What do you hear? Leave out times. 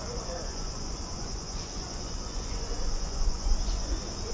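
Steady high-pitched insect chorus shrilling without a break.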